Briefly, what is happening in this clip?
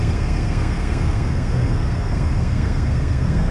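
Jabiru 2200A four-cylinder air-cooled aircraft engine running steadily at low power while the Avid Flyer taxis after landing, heard from inside the cockpit as a constant deep drone under a rushing noise.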